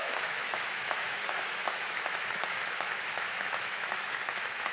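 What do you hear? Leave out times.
Large audience applauding.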